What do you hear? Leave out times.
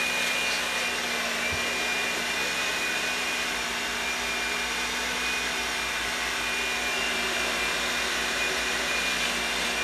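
Electric hand mixer running steadily with a constant whine as it mixes plaster and water in a plastic tub.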